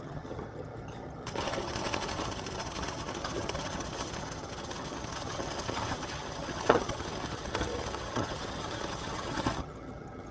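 Electric arc welding joining a stack of steel plates and files: a steady crackling sizzle starts about a second in and cuts off abruptly near the end, with a sharp pop partway through.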